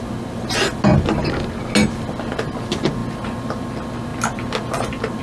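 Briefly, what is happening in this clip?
Close-miked chewing of spicy chicken feet with rice.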